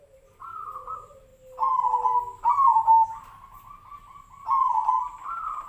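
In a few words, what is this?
zebra dove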